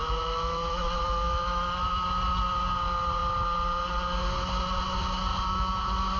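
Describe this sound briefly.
Onboard sound of a Club 100 kart's two-stroke TKM engine at racing revs.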